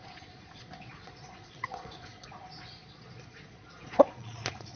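Chickens in a yard making a few short, faint clucks, with one sharp, brief sound about four seconds in, over a low steady hum.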